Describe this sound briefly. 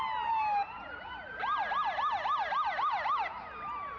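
Several fire engine sirens sounding together, getting louder as the engines approach.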